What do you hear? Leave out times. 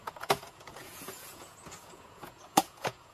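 A machete chopping green bamboo poles.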